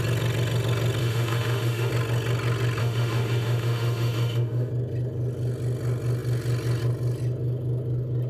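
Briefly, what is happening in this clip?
Hegner Multicut 2S scroll saw starting up and running with a steady low hum and a fast, even chatter from the blade stroke. Its blade is trimming the inside edge of a round opening in a wooden box piece, which adds a rasping cutting noise.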